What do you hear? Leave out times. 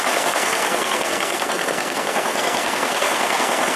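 1924 Wood Brothers grain thresher running and threshing grain bundles as they are fed in: a loud, steady, rapid clatter that does not let up.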